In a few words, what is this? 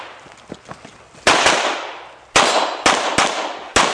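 pistol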